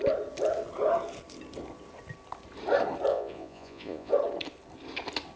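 Dog barking repeatedly: a quick run of barks at the start, another cluster about halfway through, and single barks near the end.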